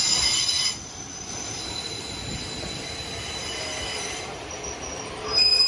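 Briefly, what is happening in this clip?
Northern Class 150 Sprinter diesel multiple unit arriving and slowing to a stop, with high steady squealing tones from its wheels and brakes that stop and start near the stop. After an abrupt cut it pulls away: its underfloor diesel engines run up with a low note that steps up in pitch as it accelerates, over rising rail and running noise.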